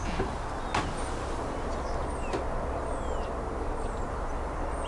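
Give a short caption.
Scattered short, high bird chirps, many of them quick sliding notes, over a steady low background rumble of outdoor ambience.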